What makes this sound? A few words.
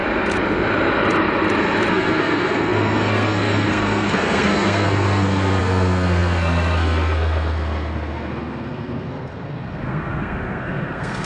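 turboprop aircraft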